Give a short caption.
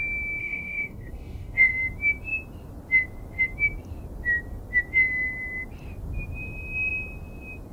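A person whistling a slow tune alone: long held notes joined by short slides up and down.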